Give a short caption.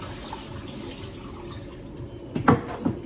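Kitchen tap running into a sink as a pot is washed.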